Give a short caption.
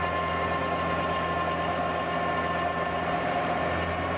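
Valentini Skorpion forestry mulcher on a tracked ATV running under load, with a steady mechanical whine as it shreds brush and saplings.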